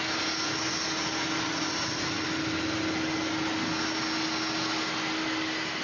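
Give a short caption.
iRobot Roomba 620 robot vacuum running: a steady motor and brush hum with a constant mid-pitched whine.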